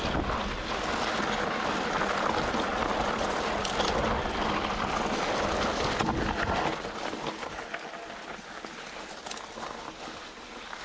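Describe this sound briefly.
Wind buffeting the microphone with a low rumble, as on a moving ride.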